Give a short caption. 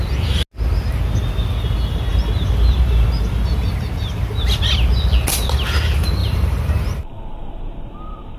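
Outdoor ambience of a steady low rumble and faint bird chirps.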